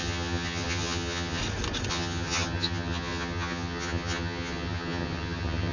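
Aluminium foil wrapped around a taco crinkling and crackling as it is handled and peeled back, in a few sharp crinkles about halfway through, over a steady low hum.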